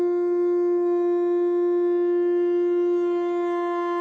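A conch shell (shankha) blown in one long, loud, steady note.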